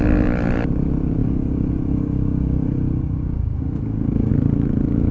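Yamaha WR155R's single-cylinder four-stroke engine running on the road. The throttle closes under a second in, and the bike runs low and steady as it slows, picking up again a little after four seconds.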